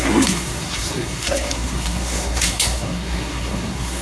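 Shop-floor background: a steady low rumble, with a brief voice near the start and a few faint clicks.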